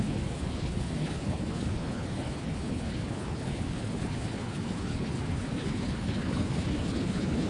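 Ocean surf washing and breaking against the shore, with wind on the microphone: a steady, low rushing noise.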